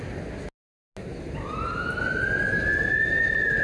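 A siren's long wail that rises slowly in pitch from about one and a half seconds in, then begins to fall, over steady background crowd noise. The audio cuts out completely for about half a second just before a second in.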